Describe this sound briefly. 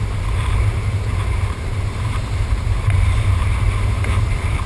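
Wind buffeting the microphone: a steady low rumble.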